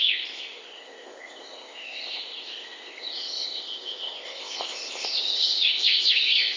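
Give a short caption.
Magpies chattering.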